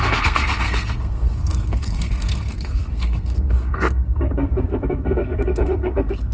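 Rustling and scraping as food packaging and a plastic juice bottle are handled inside a car's cabin, with a sharp click near four seconds in, over a low steady rumble.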